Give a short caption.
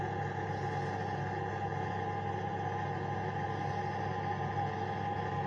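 A steady hum made of several constant tones, low and mid-pitched, unchanging throughout.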